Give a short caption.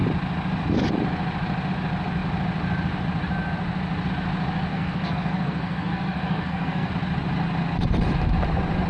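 Heavy diesel engine idling steadily with a low, even hum.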